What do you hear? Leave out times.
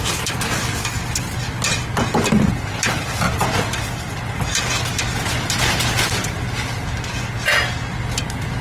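Scattered clicks, taps and scrapes of a live Dungeness crab's shell and claws and the steel kitchen scissors against a stainless steel pot.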